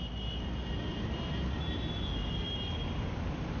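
Motorcycle riding slowly through city traffic: a steady mix of engine, road and traffic noise, heaviest in the low end, with a faint thin high tone through most of it.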